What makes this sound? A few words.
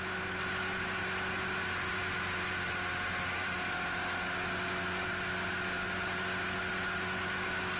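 motorcycle engine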